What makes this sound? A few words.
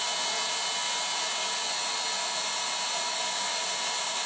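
air pump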